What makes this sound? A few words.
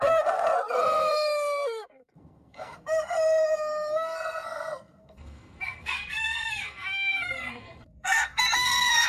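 rooster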